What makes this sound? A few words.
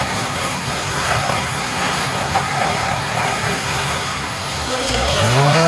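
chainsaw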